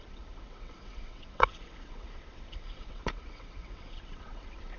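Paddling an inflatable canoe with a double-bladed paddle: soft wash of the strokes over a low steady rumble, with two sharp knocks about a second and a half apart, the first and louder one under one and a half seconds in.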